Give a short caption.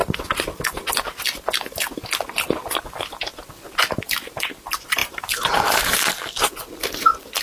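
Close-up mouth sounds of a person biting into and chewing a cream-filled pastry puff: dense clicks and crackles in repeated bouts, with short pauses between.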